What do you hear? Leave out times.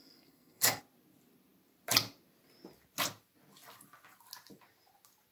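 Hard plastic toy dinosaurs set down on a tabletop.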